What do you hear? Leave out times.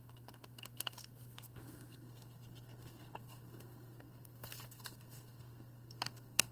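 Small plastic parts of a Zuru Mini Brands miniature bookshelf clicking and tapping as they are fitted together by hand: scattered sharp clicks.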